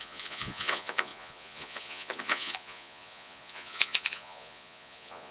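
Plastic lid and drinking glass being handled: a string of light clicks and rattles as the orange lid is worked off the glass of water, then three or four sharper clicks about three and a half seconds in.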